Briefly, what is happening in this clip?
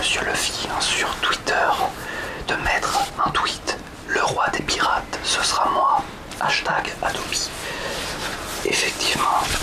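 Whispered speech in French.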